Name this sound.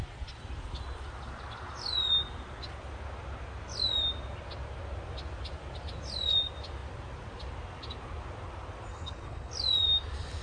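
bird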